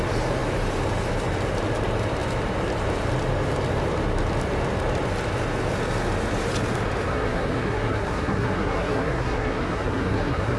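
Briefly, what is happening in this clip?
Steady low engine and road drone inside a car's cabin as it drives slowly on a snow-covered highway.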